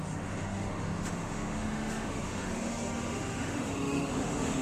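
Crown school bus engine running under way, heard from the driver's seat in the cab: a steady drone whose pitch creeps up slightly through the middle, as the bus pulls in gear. A faint click sounds about a second in.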